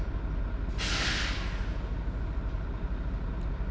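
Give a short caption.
Kenworth W900 semi truck's diesel engine running at low speed.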